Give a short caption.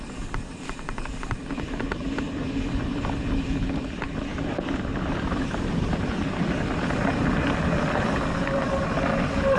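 Mountain bike riding down a dirt singletrack: tyres rolling over dirt and leaf litter and the bike rattling, with a steady low buzz and a few sharp knocks from bumps.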